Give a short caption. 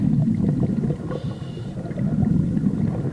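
Scuba diver breathing through a regulator, heard muffled through an underwater camera housing: three long bursts of low bubbling rumble as the exhaled air escapes, with short hisses of inhalation between them.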